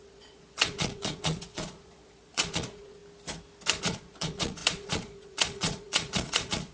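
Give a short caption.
Royal manual typewriter being typed on.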